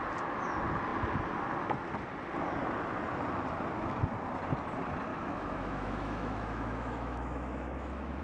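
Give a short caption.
Road traffic: a continuous rush of vehicles, swelling and fading as they pass.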